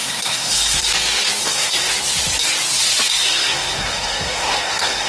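Spatula turning chicken and mixed vegetables in a hot wok: a steady sizzle of frying, with irregular clacks and scrapes of the spatula against the pan about once or twice a second.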